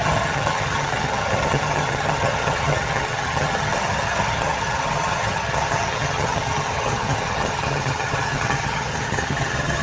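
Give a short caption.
Restored Honda GX160-type single-cylinder four-stroke engine running steadily at idle.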